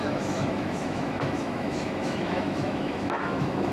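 Handling noise at a commercial espresso machine over a steady background hum: a light click about one and a half seconds in and a sharp clack a little after three seconds, as equipment such as the portafilter or cups is handled on the machine.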